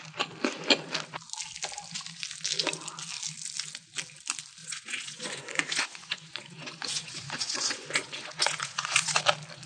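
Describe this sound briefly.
Crispy fried chicken skin crunching, with wet chewing, as a fried chicken drumstick is bitten and eaten.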